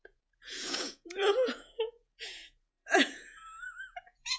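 A woman laughing hard, mostly in breathy gasps for air, with short voiced bursts and a few high squeaks near the end.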